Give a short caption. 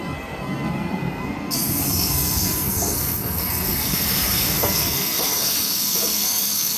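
Trenitalia 'Rock' double-deck electric multiple unit pulling out past the platform: its traction motors give a rising whine as it gathers speed.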